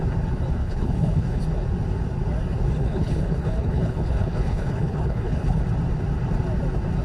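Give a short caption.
Steady low road and engine rumble inside a car's cabin cruising at highway speed.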